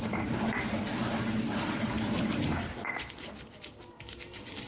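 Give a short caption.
Stone pestle knocking and grinding against a stone mortar (ulekan and cobek) as chillies, shallots and garlic are crushed, with sharp irregular clicks.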